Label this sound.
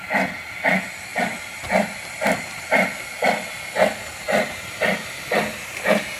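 model locomotive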